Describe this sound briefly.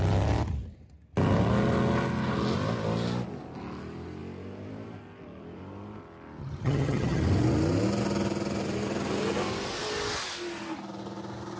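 Drag-racing cars accelerating hard, engine pitch climbing under full throttle. The sound comes in several short passes that cut off abruptly one after another.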